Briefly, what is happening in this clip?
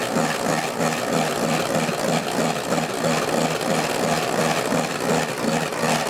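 Electric hand mixer running steadily, its twin beaters whipping egg whites and hot sugar syrup in a stainless steel bowl into a stiff meringue.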